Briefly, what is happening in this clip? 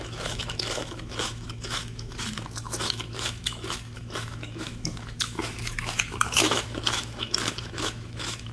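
Close-miked eating of pani puri: crisp fried puri shells cracking and crunching in the mouth.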